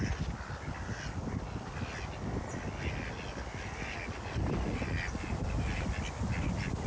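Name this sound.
duck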